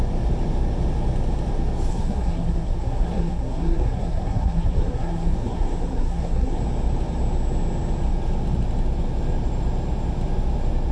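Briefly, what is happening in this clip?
Steady low engine and road noise inside the cab of a vehicle driving on the highway.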